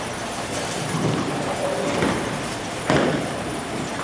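Bowling alley din: bowling balls rolling down the lanes, with pins clattering and a sharp crash about three seconds in.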